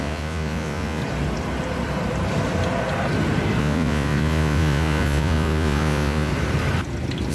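Steady rushing noise of road traffic that drops away suddenly near the end, leaving a few light clicks and taps.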